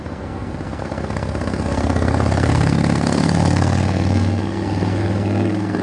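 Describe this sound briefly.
A motor vehicle driving past on the street.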